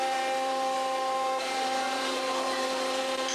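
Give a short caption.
Fishing vessel machinery running with a steady, unchanging pitched hum.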